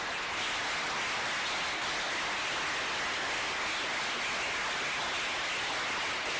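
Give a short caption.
A roomful of people applauding, loud and steady throughout.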